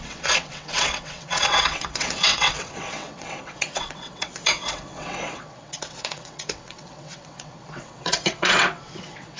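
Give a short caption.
Knife sawing through a crisp grill-toasted sandwich on a ceramic plate.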